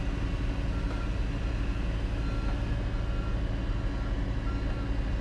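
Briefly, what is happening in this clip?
Kenworth tandem dump truck's Cat diesel engine running steadily as the truck backs up.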